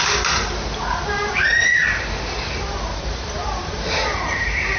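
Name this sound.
hair handling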